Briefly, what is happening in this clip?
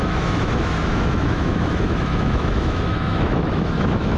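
A 2023 Polaris RMK Pro 850's two-stroke snowmobile engine running hard on a climb, its pitch rising and falling with the throttle, with wind noise on the microphone.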